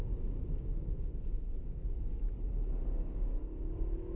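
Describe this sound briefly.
The 5.6-litre VK56VD V8 of a 2015 Infiniti QX80, heard from inside the cabin, pulling hard through the gears.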